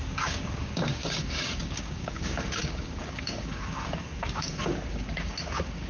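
Light clicks and knocks of kitchen pots and utensils being handled, irregular and scattered, with one louder knock about half a second in.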